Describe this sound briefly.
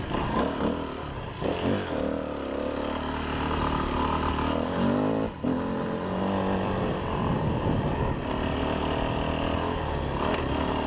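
Dirt bike engine running under load on a climb, heard from the rider's seat.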